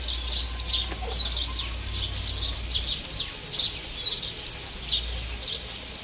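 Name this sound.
frying sausages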